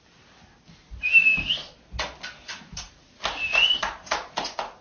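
A person whistling twice to call a dog, each whistle a short high single note, the second rising slightly at its end. Quick sharp clicks come between and after them.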